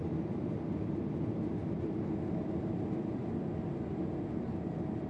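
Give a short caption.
Steady cabin noise of a Boeing 737-800 in flight: its CFM56 turbofan engines and the airflow past the fuselage, a loud, even rumble heard from a window seat.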